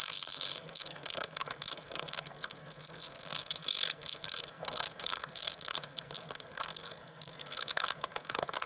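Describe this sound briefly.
A wooden toothpick scraping crusty corrosion off an old coin on a wooden tabletop, in quick scratchy strokes.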